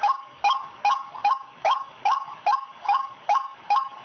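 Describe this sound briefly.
White-breasted waterhen (ruak-ruak) calling.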